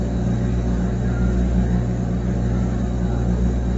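A steady low hum that does not change, with nothing else standing out.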